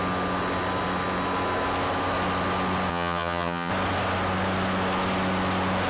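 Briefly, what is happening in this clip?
Radio-controlled model aircraft's motor and propeller running steadily in flight, loud and close, heard from the camera mounted on the plane.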